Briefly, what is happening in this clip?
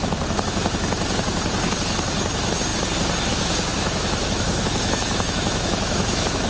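Boeing CH-47 Chinook with its twin Lycoming T55 turboshaft engines running and its tandem rotors turning. The rotor beat is steady, with a thin high turbine whine over it.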